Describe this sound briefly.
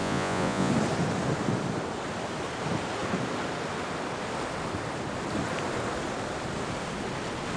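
Ocean surf washing and breaking in rough water, with wind buffeting the microphone.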